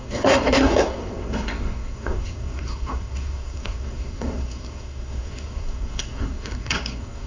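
Metal cutlery clinking in a drawer as a fork is picked out: a few sharp clinks about half a second in. Then faint, scattered ticks of the fork against the pasta pot while stirring, with a sharper tick near the end.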